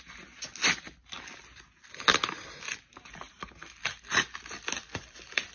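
Kraft paper mailer and its packing tape crinkling and crackling as they are peeled and torn open by hand, in irregular sharp crackles.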